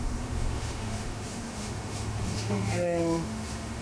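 Marker pen scratching and rubbing along a wire of hardware cloth as the wire is coloured in, faint over a steady low hum.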